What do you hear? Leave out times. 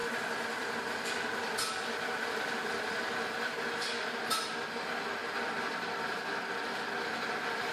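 Automated idler conveyor roller welding machine running with a steady hum holding several tones, broken by about five sharp metallic clinks.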